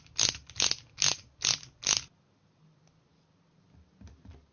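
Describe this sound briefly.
A small wooden knife-handle blank clamped in a vise, being cut by hand with a fine-toothed tool.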